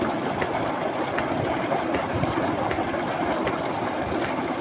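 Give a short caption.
Tubewell outlet pipe pouring a heavy, steady stream of water into a concrete tank, the water rushing and churning, with occasional small splashes from a bather moving in it.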